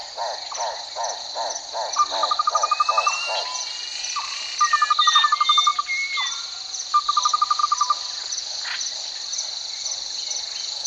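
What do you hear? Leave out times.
Wild nature ambience of insects and birds: a steady high insect drone throughout.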